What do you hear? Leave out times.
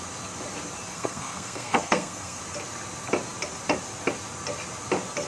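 Slotted spatula knocking and scraping against a stainless steel frying pan while stirring a thick coconut-milk curry.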